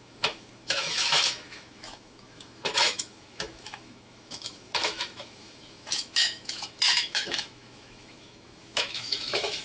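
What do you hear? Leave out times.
Metal kitchen tongs clinking against a glass bowl and an air fryer basket as chicken wings are dipped in sauce and put back.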